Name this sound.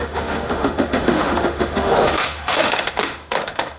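skateboard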